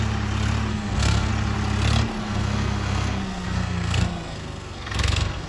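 Swaraj 963 FE tractor's three-cylinder diesel engine running under load while pulling a reversible mouldboard plough through soil, its note dipping slightly a little past halfway. A few brief louder clattering noises come over the engine drone.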